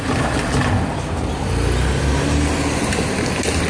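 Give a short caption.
Road traffic at the level crossing.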